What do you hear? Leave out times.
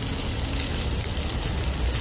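Rack of ribs sizzling over the fire of an outdoor grill, the fire crackling with scattered small pops over a low steady rumble.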